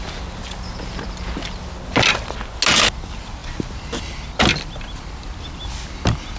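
The metal gate of a chain-link court fence clattering shut: two loud rattling clanks in quick succession, the second the loudest. A duller knock follows as a sports bag is set down on a wooden bench, then a lighter knock near the end.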